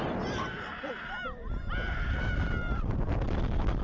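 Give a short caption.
Wind buffeting the microphone as a swinging giant pendulum ride rushes through the air, with riders screaming.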